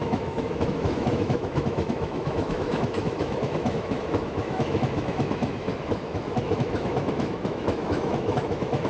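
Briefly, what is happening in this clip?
Express passenger train passing close by at speed: a loud, steady rumble with the rapid clatter of coach wheels over the rail joints.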